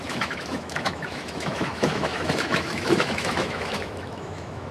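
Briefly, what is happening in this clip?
A dog splashing about in water in a plastic kiddie pool: irregular splashes and sloshing as it paws and steps in the water.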